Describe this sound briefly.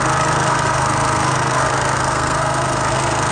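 Huskee 22-ton log splitter's small gas engine running steadily, driving the hydraulic pump as the control lever is worked and the ram moves.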